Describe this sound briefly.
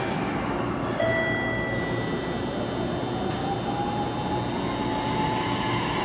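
Electric train at a station platform.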